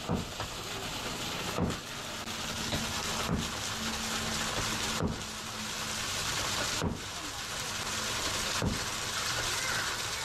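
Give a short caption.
Water pouring and splashing over rock in a steady hiss.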